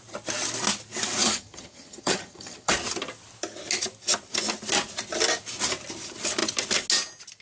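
Irregular plastic clicks, snaps and knocks as the front cover of an HP LaserJet P1102 printer is unlatched and pulled off by hand and with a screwdriver. The clatter stops suddenly shortly before the end.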